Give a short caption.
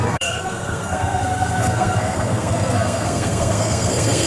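Outdoor ambience at a busy entrance: indistinct voices and a car engine running steadily with a low hum.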